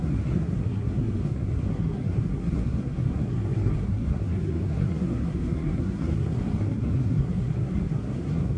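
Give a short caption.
Steady cabin noise of a Boeing 747 airliner descending to land: an even, deep rumble of engines and rushing air that does not change.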